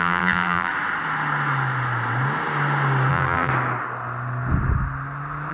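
A Ford Fiesta ST hot hatch driving past on a country road. The engine note holds steady, dips about two seconds in, then comes back up, over tyre and road noise that fades as the car goes by. A brief low rumble comes near the end.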